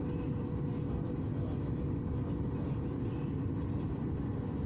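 Cabin noise inside a Boeing 737 MAX 8 on approach, heard from a window seat: a steady low roar of its CFM LEAP-1B engines and the airflow, with a faint steady hum.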